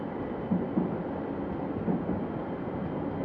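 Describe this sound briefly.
ÖBB Talent electric multiple unit pulling out of the station: a steady electric whine that rises in pitch as it speeds up, getting louder.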